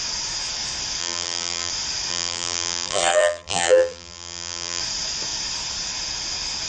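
A person coughing twice in quick succession about three seconds in, a staged cough for a fake coughing-up-blood prank, over a steady faint hiss.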